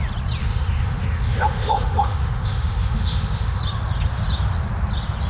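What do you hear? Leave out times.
Outdoor park ambience: small birds chirping in many quick, high, falling notes over a steady low rumble.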